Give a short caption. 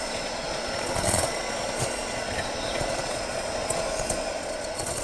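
Electric hand mixer with twin beaters whipping cream, its motor running in a steady hum.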